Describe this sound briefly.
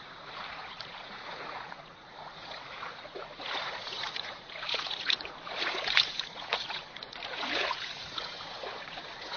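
River water lapping and splashing at the pebbly shore among branches, in small irregular splashes over a steady wash.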